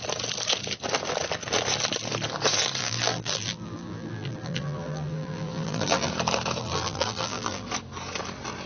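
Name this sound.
plastic wrapping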